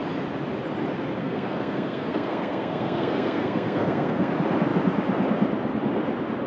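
Diesel locomotive engine running as the locomotive moves, a steady rumbling noise that grows a little louder and more pulsing about four and a half seconds in.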